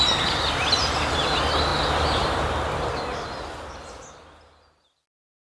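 Forest ambience: scattered bird chirps over a steady background noise, fading out to silence about three and a half to four and a half seconds in.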